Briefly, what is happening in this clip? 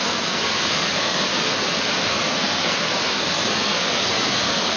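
Rushing mountain creek tumbling over rocks.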